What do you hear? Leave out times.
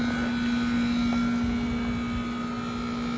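2008 Trane XB13 heat pump's outdoor unit running in its defrost cycle, its reciprocating compressor giving a steady hum.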